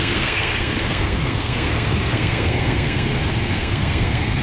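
Steady rushing of a waterfall pouring into a river pool, with a low rumble of wind on the microphone.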